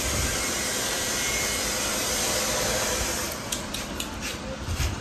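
Steady hiss that drops away about three and a half seconds in, leaving a few light clicks and taps.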